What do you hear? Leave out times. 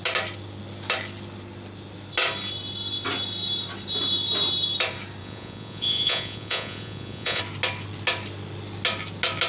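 Vibratory bowl feeder running with a load of steel balls: a steady low hum from its electromagnetic drive under a continuous rattle of the balls jostling around the bowl.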